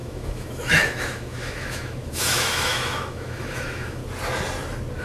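A man breathing hard from exertion during plank and push-up work: about five forceful breaths through the nose and mouth, the longest about two and a half seconds in, over a faint steady low hum.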